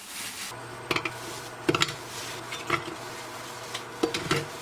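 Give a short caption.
Thin slices of meat frying in a nonstick pan, turned with tongs that click against the pan, over a steady low hum.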